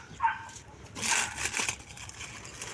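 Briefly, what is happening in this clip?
A dog barking over and over in quick short barks, faint.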